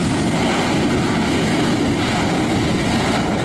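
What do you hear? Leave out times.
Boeing 737-800's CFM56-7B turbofan engines whining at low power.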